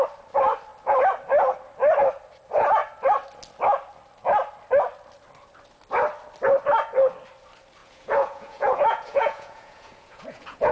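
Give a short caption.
Two hunting dogs barking steadily at a moose calf they are holding at bay.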